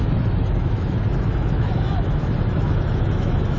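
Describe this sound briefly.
Motorbike traffic stopped in a dense crowd: a steady low rumble of idling engines, with horns beeping.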